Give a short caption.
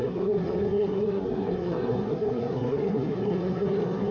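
Jet airliner engines running in a loud, steady drone with a whine that sinks slowly in pitch.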